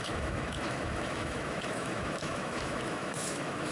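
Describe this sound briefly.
A person chewing a mouthful of soft vermicelli noodles close to the microphone, with scattered light clicks and scrapes of a steel fork against the bowl.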